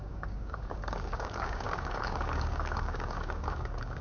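Audience applauding, growing fuller about a second in and carrying on steadily.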